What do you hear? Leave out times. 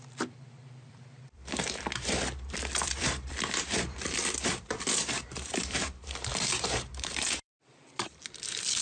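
Hands working sticky slime on a tabletop.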